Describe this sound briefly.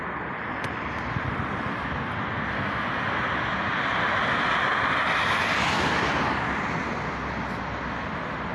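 Highway traffic.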